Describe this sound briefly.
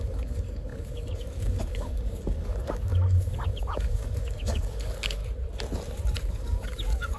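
Muscovy ducklings peeping softly in many short, scattered calls as they forage, with a few brief low rumbles of wind or handling on the microphone.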